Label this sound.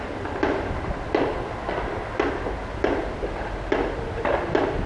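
paintball marker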